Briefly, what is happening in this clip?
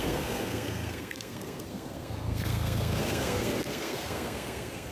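Small sea waves washing in and out over wet beach sand, swelling and fading, with gusts of wind buffeting the microphone.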